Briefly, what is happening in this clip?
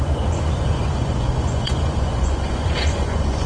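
A golf club striking the ball on a short chip shot.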